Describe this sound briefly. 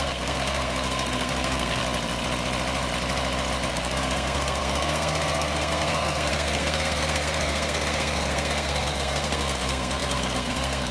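Husqvarna 142 two-stroke chainsaw engine running after a crankshaft-seal replacement cured its no-start fault.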